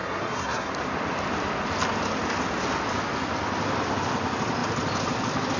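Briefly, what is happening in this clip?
Street traffic.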